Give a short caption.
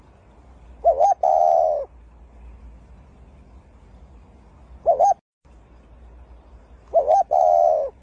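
Spotted dove cooing.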